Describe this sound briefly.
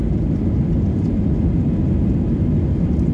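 Steady low roar of an Airbus A320 heard from inside the cabin: engine and airflow noise.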